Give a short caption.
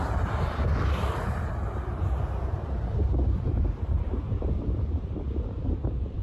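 Motorway traffic passing at speed, a steady rushing rumble.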